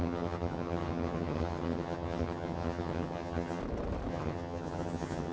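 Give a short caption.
Steady wind rushing and buffeting on the microphone of a camera in a moving car, over the car's road and engine noise.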